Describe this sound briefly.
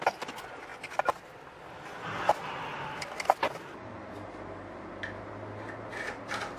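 Handling noise on a workbench: sharp clicks and knocks as a wooden strip and a black plastic part are moved and set down on a charred wooden board.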